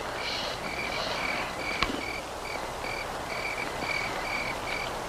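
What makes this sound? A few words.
cricket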